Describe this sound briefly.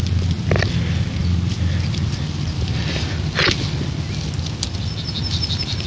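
Close rustling of leaves and grass, with sharp clicks and knocks, as a hand parts the plants and works in the soil right by the microphone. A faint, rapid, high chirping comes and goes a few times in the background.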